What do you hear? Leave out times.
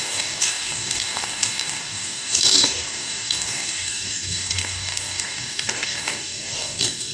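Cornflour-coated cauliflower florets deep-frying in hot oil.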